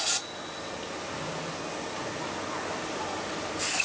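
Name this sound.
factory machinery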